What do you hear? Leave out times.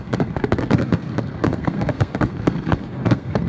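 Aerial fireworks shells bursting in a rapid barrage.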